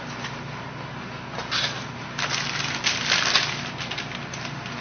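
Unboxing a cardboard shipping box: plastic packaging rustling and crinkling as wrapped items are pulled out, in a short burst then a longer, louder one from about one and a half to four seconds in.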